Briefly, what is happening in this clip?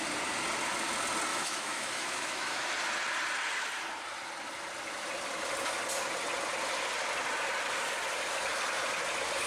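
Heavy truck engine running with steady mechanical noise.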